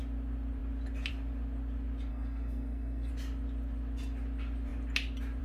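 Metal spoon tapping and scraping against a glass jar and the pan as chili garlic oil paste is spooned in: scattered light clicks, the sharpest about four and a half seconds in, over a steady low hum.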